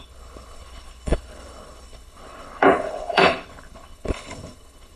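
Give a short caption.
A few sharp knocks and clatters of items handled and set down on a kitchen counter.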